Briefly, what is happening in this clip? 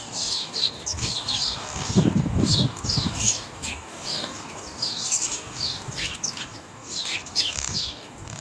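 House sparrows chirping continuously, many short cheeps overlapping.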